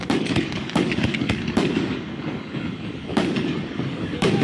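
Aerial fireworks shells bursting overhead: a quick run of sharp bangs in the first two seconds, then a few more later on, over a steady low rumble.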